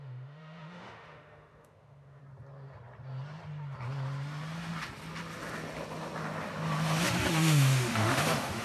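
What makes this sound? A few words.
UTV engine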